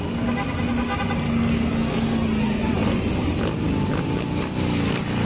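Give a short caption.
Harley-Davidson motorcycles riding slowly past, their V-twin engines running.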